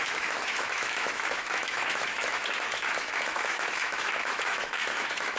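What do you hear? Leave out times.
Audience applauding: a roomful of people clapping without a break.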